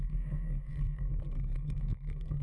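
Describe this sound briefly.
Heavy low rumble of wind and vibration on a handlebar-mounted GoPro Hero2 as an Orange Five mountain bike rides fast over gravel and rocky singletrack. Constant small knocks and rattles from the bike jolting over stones.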